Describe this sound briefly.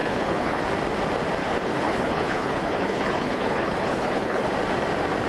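Steady rush of wind over the onboard camera of a Skyshadow S800 FPV flying wing in cruise.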